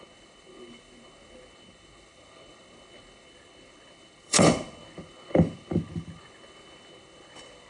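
A slingshot shot: a single sharp crack as the bands release and an 8.4 mm lead ball strikes a hanging aluminium drinks can, denting it. About a second later come three lighter knocks in quick succession.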